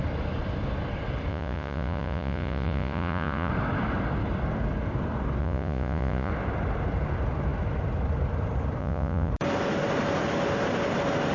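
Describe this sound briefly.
Boeing P-8A Poseidon's twin CFM56 turbofan engines at takeoff power as the jet rolls and climbs away.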